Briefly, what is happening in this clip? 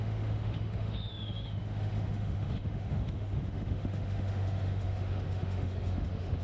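BMW boxer flat-twin motorcycle engine running at a steady cruise, with wind and road rush on the on-board microphone.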